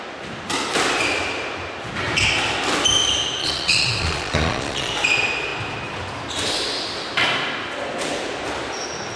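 Squash rally: repeated sharp hits of the ball off rackets and court walls, with short high squeaks of court shoes on the floor between them.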